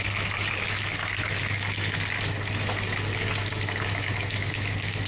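Batter-coated chicken strips deep-frying in hot oil in a wok: a steady sizzle full of fine crackles, over a low steady hum.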